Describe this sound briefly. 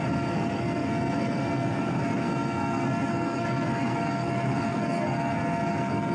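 Mil Mi-8 helicopter's twin turboshaft engines and rotor heard from inside the cockpit: a loud, steady turbine whine over a dense rumble.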